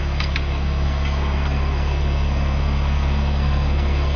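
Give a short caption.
Fire pumper truck's Cummins diesel engine idling steadily.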